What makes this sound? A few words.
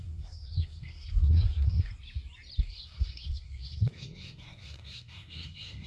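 bird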